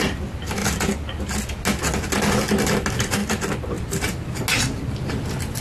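Metal hand pick scraping and ticking against a bolt head on a Model T's cast-iron housing as it digs out packed dirt so a socket will fit. Faint, irregular small scrapes and clicks, with one sharper click about four and a half seconds in.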